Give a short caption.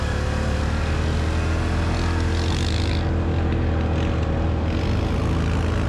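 ATV engine running under way, loud and steady, its pitch rising and falling a few times with the throttle as the quad crosses rough grassland, with a haze of wind and brush noise over it.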